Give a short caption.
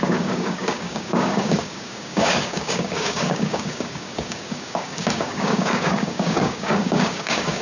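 Paper rustling and creasing in irregular bursts as a printed paper cut-out is folded into a miniature microwave by hand, with fingers pressing and sliding against a cardboard box surface.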